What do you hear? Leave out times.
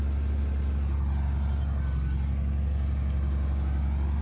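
Heavy diesel engine of an earthmoving machine running steadily with a deep, loud hum.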